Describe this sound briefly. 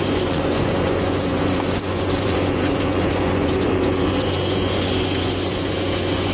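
Research ship's deck machinery running steadily, a winch hauling a Ponar grab sampler up out of the water and aboard, with a low hum and a cluster of steady tones.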